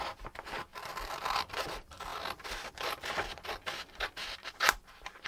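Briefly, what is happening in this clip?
A folded sheet of paper being cut in half: a quick run of crisp cutting and rustling strokes.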